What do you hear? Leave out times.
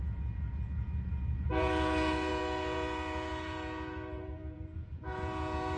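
Diesel locomotive engine running as it pulls a cut of freight cars.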